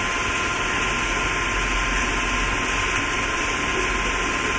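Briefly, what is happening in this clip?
Paint roller mill running steadily under its electric motor, a constant hum and rolling noise.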